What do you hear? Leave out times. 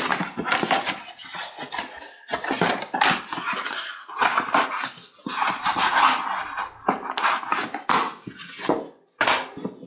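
Cardboard and paper packaging of a graphics card box handled by hand: rustling, sliding and tapping of the box flaps, a fold-out card folder and printed inserts.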